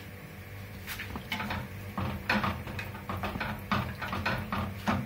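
Wooden spoon stirring chicken pieces in water in a stainless steel pot: a string of light, irregular knocks and clicks against the pot, over a faint low hum.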